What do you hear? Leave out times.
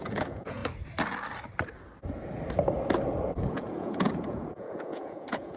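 Skateboard wheels rolling over concrete, with frequent sharp clacks of the board as tricks are popped and landed.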